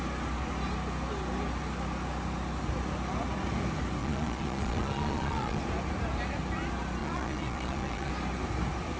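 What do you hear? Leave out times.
A steady low motor drone runs throughout, with indistinct chatter of people over it.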